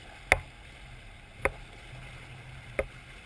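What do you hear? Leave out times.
Sea water rushing along the hull of a sailing yacht under way, a steady hiss with wind.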